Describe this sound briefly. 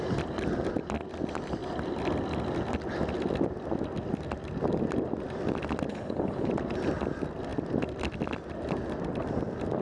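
Riding noise from a bicycle-mounted camera rolling along a paved path: a steady rush of wind buffeting the microphone and tyre noise, with frequent sharp clicks and rattles from bumps in the pavement.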